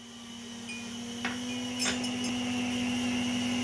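Room tone with a steady low electrical hum, fading in. There are a few faint clicks about halfway through.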